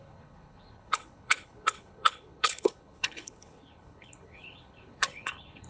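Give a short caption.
Knife splitting a stick into thin kindling splints on a tree stump. It gives sharp wooden cracks and knocks.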